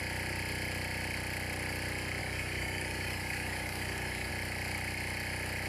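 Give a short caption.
Small air-cooled stationary engine running steadily at an even speed.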